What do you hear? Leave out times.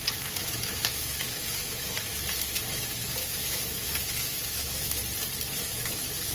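Cabbage and bacon sizzling steadily in an oiled non-stick frying pan as they are tossed with tongs. Scattered clicks of the tongs against the pan.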